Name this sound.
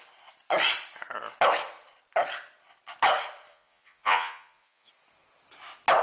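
dog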